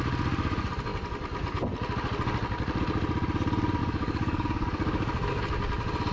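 Royal Enfield Classic 350's single-cylinder motorcycle engine running steadily, its firing pulses an even, rapid beat.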